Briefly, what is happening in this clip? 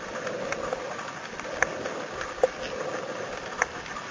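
Underwater water noise picked up by a snorkeler's camera.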